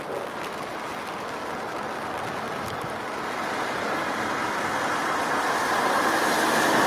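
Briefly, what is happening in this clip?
A road vehicle passing close by.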